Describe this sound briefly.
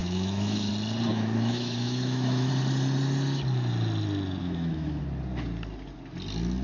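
UAZ off-roader's engine revving hard as it pushes through a swampy ford.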